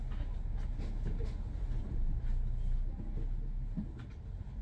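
Kowloon Motor Bus on the road, a steady low engine and road rumble with scattered sharp clicks and rattles.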